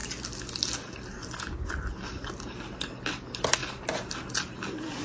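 A person chewing a mouthful of spring-mix salad greens with the mouth near the mic: quiet crunching and many small wet mouth clicks.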